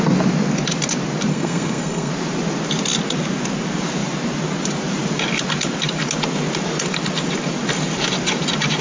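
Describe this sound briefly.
Wiring being connected to a deep-cycle battery's terminals by hand.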